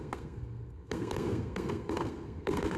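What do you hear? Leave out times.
Fireworks display: a dense, rapid run of sharp cracks and bangs, the crackle of bursting shells.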